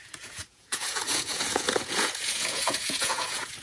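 Plastic wrapping crinkling as a small wrapped figurine is unwrapped by hand, starting about half a second in.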